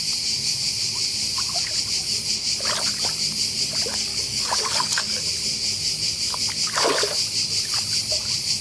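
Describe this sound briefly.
Steady, high-pitched insect chorus with a fast pulsing, and scattered short chirps beneath it.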